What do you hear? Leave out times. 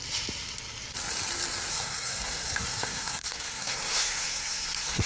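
Spaghetti and vegetables frying and sizzling in a large metal pot as they are stirred, with the utensil now and then knocking sharply against the pot.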